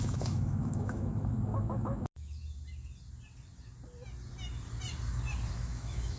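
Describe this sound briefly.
Backyard laying hens, Easter Eggers and White Leghorns, clucking in short calls.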